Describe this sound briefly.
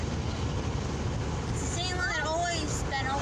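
Steady low rumble of a moving car's engine and road noise heard from inside the cabin, with indistinct voices now and then.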